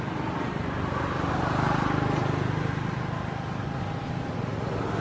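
A motor vehicle's engine running steadily, a low pulsing hum that grows louder about one and a half seconds in.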